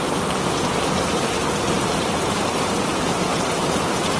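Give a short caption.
Steady rain falling.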